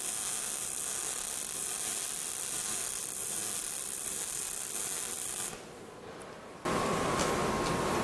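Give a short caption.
MIG welding arc running steadily with an even crackle and hiss as a fill pass goes into a horizontal V-groove.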